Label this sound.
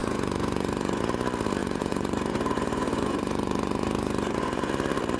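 ice auger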